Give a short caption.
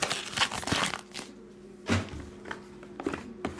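Hands opening a cardboard hobby box and handling its Upper Deck SP Game Used hockey card packs: foil wrappers crinkling and cardboard tearing in irregular bursts, with sharp clicks, over a faint steady hum.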